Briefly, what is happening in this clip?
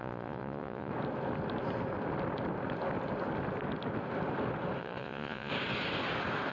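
Steady rush of wind on the microphone with tyre hiss from a bicycle riding on a wet road in the rain, and a few faint clicks.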